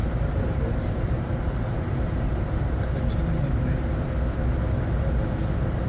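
Steady low rumble and rush of air inside the cockpit of a Bombardier Challenger 350 business jet in flight on approach, with a faint steady hum.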